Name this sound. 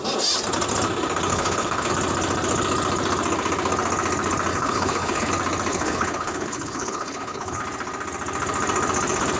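toy motor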